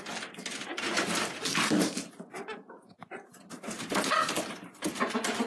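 Chicken giving short whiny squawks amid scuffling and rustling in the coop, loudest about one and a half seconds in and again about four seconds in.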